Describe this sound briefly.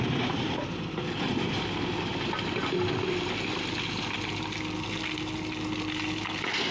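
JCB backhoe loader's diesel engine running under load while its backhoe bucket digs into a pile of broken stone, rocks scraping and clattering.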